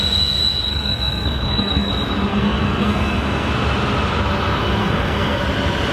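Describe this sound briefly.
Diesel freight locomotive horn: a short blast.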